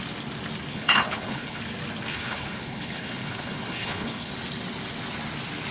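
Lobster pieces sizzling steadily in a hot wok as garlic and ginger sauce is tipped in and stirred through. A sharp metallic clink about half a second in rings over the sizzle, with a few lighter utensil clicks later.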